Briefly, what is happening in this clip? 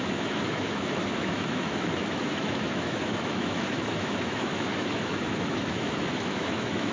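Shallow river water running steadily over rocks.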